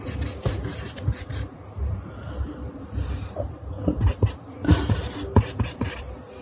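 Pen scratching on paper in short bursts of handwriting strokes, with brief pauses between them.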